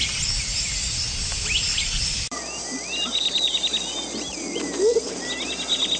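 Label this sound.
forest ambience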